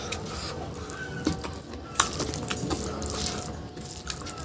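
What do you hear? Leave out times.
A man chewing mouthfuls of rice and chicken curry, with scattered wet mouth clicks at irregular intervals.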